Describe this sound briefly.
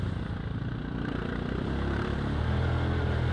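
ATV engine running hard under a rider on a muddy trail, revving up and down with the throttle.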